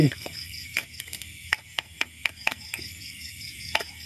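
Crickets chirping in a steady, rapid pulsed trill, with a run of sharp clicks and snaps close by in the first three seconds as a set hook line is handled among grass stalks.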